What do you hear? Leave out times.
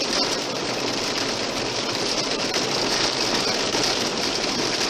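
Car tyres running on a gravel road: a steady rushing noise with frequent small ticks of stones.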